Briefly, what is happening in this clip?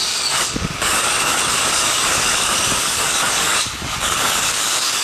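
Electric angle grinder grinding the joints of a steel window grill.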